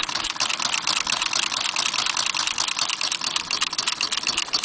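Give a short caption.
1890s Victorian sewing machine running at speed.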